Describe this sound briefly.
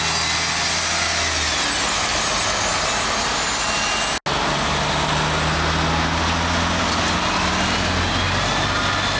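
City transit buses running in traffic: steady diesel engine and road noise as the buses turn and pull through.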